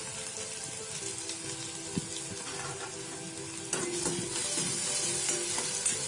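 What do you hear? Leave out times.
Chopped onion sizzling and frying in hot oil with cumin in an iron kadhai over a medium gas flame, with a few clicks and scrapes of a steel spoon stirring it against the pan.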